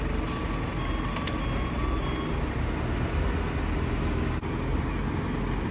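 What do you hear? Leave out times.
Heavy forklift engines running while lumber is loaded into a shipping container.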